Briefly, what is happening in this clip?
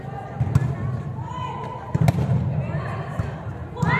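A volleyball being struck again and again during a rally: sharp slaps of serves, bumps and spikes, with echoes in a large sports hall. Players' shouts and calls rise in bursts.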